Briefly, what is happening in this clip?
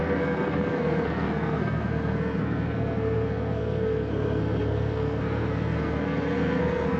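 An engine running at a steady speed, holding one pitch throughout, with a handful of sharp wooden knocks as pieces of firewood strike each other.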